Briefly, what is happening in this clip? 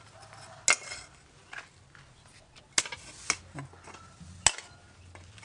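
Hand hammer striking a steel cleaver blade on a steel anvil post: sharp metallic clinks with a short ring.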